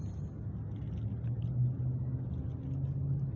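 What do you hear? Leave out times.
Steady low engine rumble of a motor vehicle, with a wavering hum and a few faint clicks.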